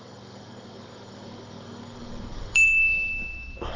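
A single bright phone notification ding, as of an incoming text message, about three quarters of the way in: one clear high tone that rings steadily for about a second and then stops.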